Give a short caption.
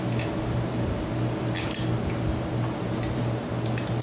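Pliers clicking against the nut and posts of a Koolance CPU water block's metal mounting bracket as the last post is tightened: a few scattered light metal clicks.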